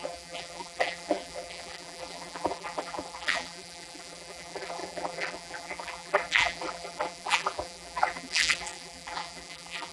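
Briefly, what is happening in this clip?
Close-miked chewing and biting of whole steamed potatoes dusted with purple sweet potato powder: soft, irregular mouth sounds and small clicks.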